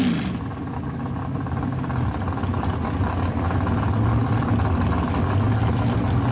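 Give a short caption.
Drag racing engines. Short throttle blips come first.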